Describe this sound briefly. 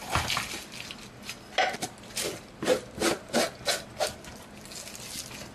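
Large glass jars and their lids being handled, with scattered knocks and clinks of glass.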